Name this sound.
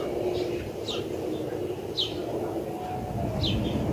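bird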